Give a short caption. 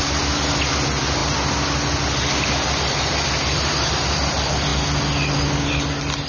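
Steady high-pitched insect buzzing over outdoor ambience.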